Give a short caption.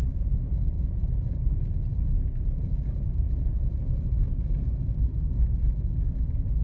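Car driving through city streets: a steady low rumble of road and engine noise.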